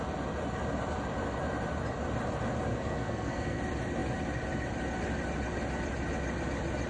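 GEU-20 diesel-electric locomotive running as it pulls slowly past at close range while leaving the station: a steady, heavy engine sound.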